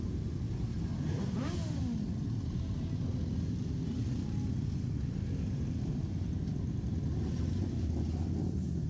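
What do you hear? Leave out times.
A large group of motorcycles, cruisers and sport bikes, rumbling steadily past at low speed, with single engines revving up and dropping back several times.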